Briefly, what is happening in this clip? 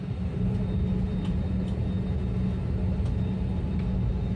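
Airbus A320 cabin noise on the ground after landing.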